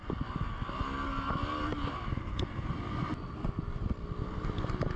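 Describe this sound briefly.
Hero Xpulse 200's single-cylinder engine being ridden hard off-road, its pitch rising and falling again and again as the throttle opens and closes. Frequent sharp knocks and rattles run through it.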